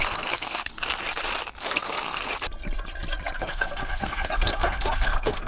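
Water poured from a plastic bottle into an aluminium camping kettle, splashing into the metal pot, then cutting off suddenly at the end.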